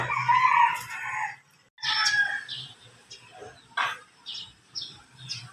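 A rooster crows once, a long call lasting about a second and a half, and a shorter loud call follows about two seconds in. After that, small birds give a string of short, high chirps.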